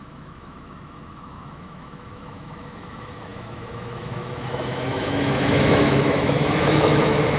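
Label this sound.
electric train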